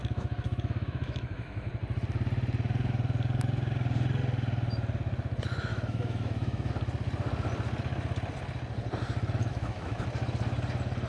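A vehicle's engine running close by with a steady, rapidly pulsing low note as it moves off, getting louder just after the start and then holding steady.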